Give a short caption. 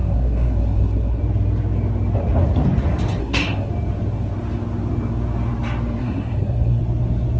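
Schindler elevator car riding up.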